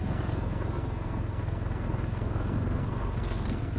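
Motorcycle engine running at a steady pitch as the bike is ridden, with a steady low hum.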